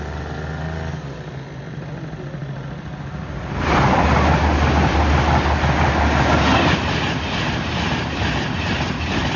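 Two LNER high-speed electric trains, an Azuma and a Class 91-hauled InterCity 225, passing each other at speed through a level crossing on a 125 mph line. The train noise comes in abruptly and loud about three and a half seconds in and stays loud to the end.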